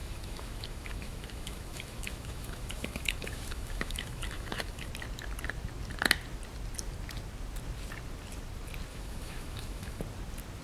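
Shiba Inu puppy chewing a crispy chew treat: a run of small, irregular crunches as she bites and picks at the crumbs, with one louder crunch about six seconds in.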